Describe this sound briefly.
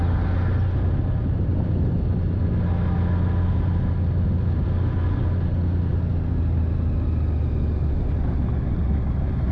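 Honda Valkyrie Interstate's flat-six engine running steadily under way, its pitch drifting slightly up and down with the throttle, with wind and road noise.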